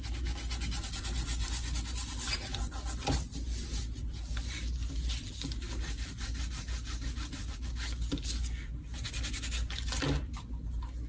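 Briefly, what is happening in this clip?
Cotton rag rubbing and dabbing a finish into a tooled leather sheath: a faint, steady scrubbing, with a few sharp clicks.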